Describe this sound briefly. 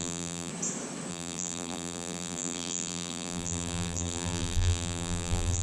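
Metal clicks and snaps of a Leatherman Wave+ multitool being handled, its tools folded open and shut.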